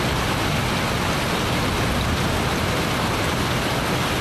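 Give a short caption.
Steady rain falling on trees and a grassy lawn, an even hiss.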